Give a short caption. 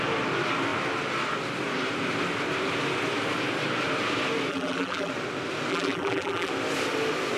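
Dirt late model race cars' V8 engines running hard at racing speed on the dirt oval, a steady, loud engine din that never lets up.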